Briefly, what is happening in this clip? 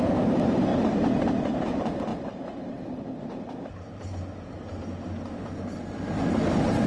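Model electric locomotive running along model track: a steady motor hum with the rattle of wheels on the rails.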